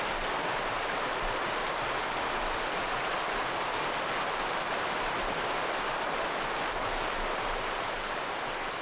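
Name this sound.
river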